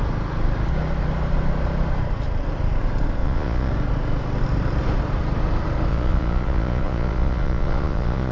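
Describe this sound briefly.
Motor scooter riding along a road: steady engine and road noise with heavy wind rumble on the microphone.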